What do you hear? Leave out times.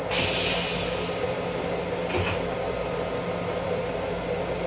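Commuter railcar toilet being flushed: stretches of high hissing from rinse water and air.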